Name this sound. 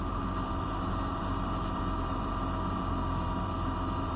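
tractor engine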